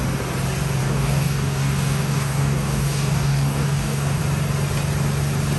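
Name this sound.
boat engine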